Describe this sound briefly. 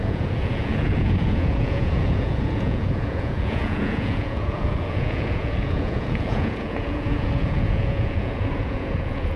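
Wind buffeting the microphone of a camera mounted on the handlebars of a moving bicycle, mixed with tyre rumble on the road and trail.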